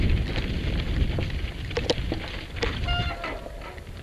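Mountain bike rolling down a rocky gravel trail, heard from a helmet camera: a low rumble of wind and tyres over loose rock with scattered rattles and clicks from the bike. A brief high squeal sounds about three seconds in.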